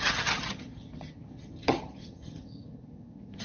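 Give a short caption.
Aluminium foil crinkling and crumpling as hands press and fold it over the rims of flan moulds.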